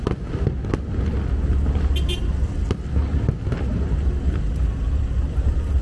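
Aerial fireworks bursting: a string of sharp bangs in the first second, a short crackle a little after two seconds, and more bangs around three to four seconds in, over a steady low rumble.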